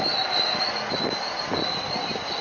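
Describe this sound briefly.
JR East E231-500 series electric commuter train running past close by as it pulls into a station. There are clacks from the wheels over the rail joints, and several whining tones fall in pitch as it slows.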